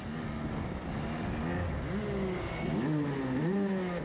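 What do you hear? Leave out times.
Rotax DD2 kart's 125 cc two-stroke single-cylinder engine heard onboard at racing speed, its pitch dropping and rising quickly as it brakes and accelerates through a run of corners.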